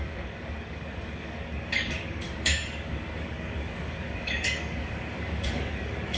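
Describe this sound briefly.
Manual pallet jack being worked with a loaded pallet inside a semi-trailer.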